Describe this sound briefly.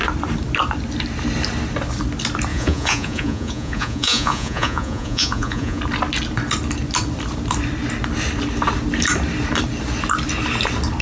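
Gummy bears being chewed close to the microphone: wet smacking and clicking mouth sounds at an irregular pace.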